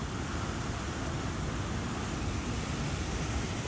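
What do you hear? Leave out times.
Maligne River white water rushing through a narrow rock gorge below: a loud, steady rush of water with no break.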